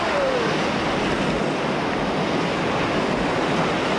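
Whitewater rapids of a mountain creek rushing steadily around an inflatable raft: a constant, even roar of churning water.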